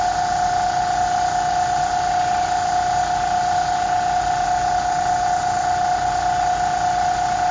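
Fine gravity-feed airbrush spraying thinned paint, a steady even hiss of air with a steady high whine running under it.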